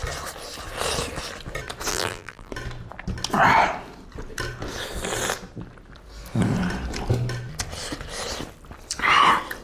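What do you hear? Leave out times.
Two people eating rice and spicy duck curry by hand: close chewing and mouth noises, broken by a few short, louder sounds now and then.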